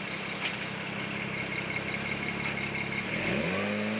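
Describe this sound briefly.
BMW N54 twin-turbo inline-six revved several times.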